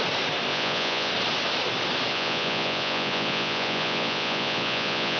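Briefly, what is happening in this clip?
Automatic car wash spray jets blasting water onto the windshield and body, heard from inside the car's cabin as a steady, even rush of water.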